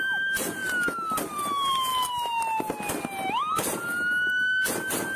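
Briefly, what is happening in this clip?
Police car siren sounding a slow wail: each cycle climbs quickly.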